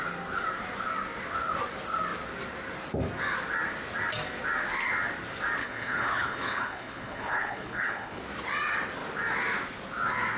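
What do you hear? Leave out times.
Steel ladle knocking and scraping against a ceramic bowl as curry is spooned in, with a few sharp louder clinks scattered through. Repeated short bird calls go on in the background.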